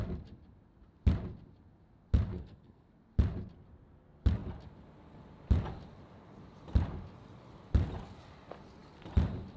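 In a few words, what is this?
thud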